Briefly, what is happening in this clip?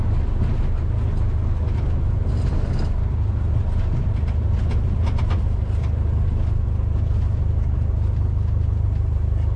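Cessna 172N's four-cylinder piston engine and propeller heard from inside the cabin, a steady low drone.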